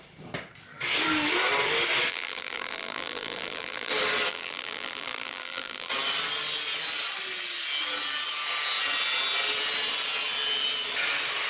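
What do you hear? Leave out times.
Angle grinder cutting through a steel exhaust pipe: a harsh, steady grinding screech with the motor's pitch wavering under load.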